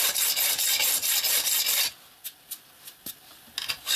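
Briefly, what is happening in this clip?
Hand hacksaw cutting a metal block clamped in a bench vise, in quick back-and-forth strokes. The sawing comes in several runs broken by short pauses.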